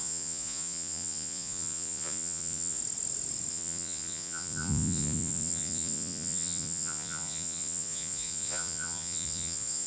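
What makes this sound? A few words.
thunder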